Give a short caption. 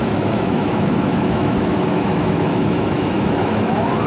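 PE pipe extrusion line machinery running, a loud, steady industrial hum with a low drone.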